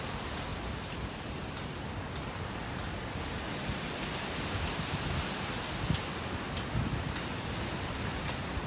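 Insects singing in one steady, high-pitched drone, over a low, uneven rumble of wind.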